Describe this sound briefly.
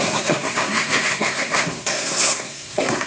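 Mutton pieces and masala sizzling in a metal kadai while a flat metal spatula stirs and scrapes the pan.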